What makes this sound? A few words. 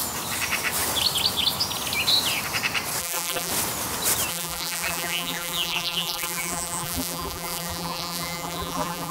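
birds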